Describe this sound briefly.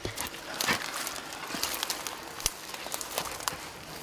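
Reeds and grass rustling and crackling as a man pushes through them and tugs at a rooted water plant in muddy shallows, with many short sharp clicks and snaps throughout.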